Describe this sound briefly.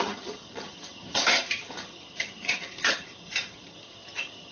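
A series of short, sharp clicks and light knocks at irregular intervals, as of small hard objects being handled.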